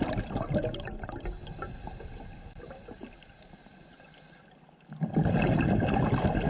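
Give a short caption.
Scuba diver breathing through a regulator underwater.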